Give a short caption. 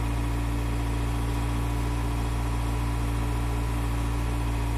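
JCB backhoe loader's diesel engine running at a steady, unchanging pitch, heard loud and close from the cab as the machine travels along.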